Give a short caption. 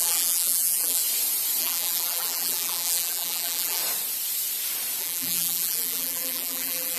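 Compressed-air paint sprayer hissing steadily as paint is sprayed: a loud, high hiss that comes on suddenly and hardly varies.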